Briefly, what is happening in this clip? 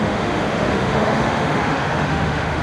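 Street traffic noise.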